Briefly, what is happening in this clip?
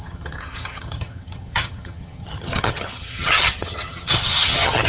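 Page of a large picture book being turned by hand: a few light taps.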